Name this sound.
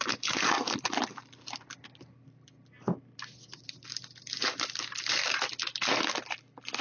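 card pack wrapper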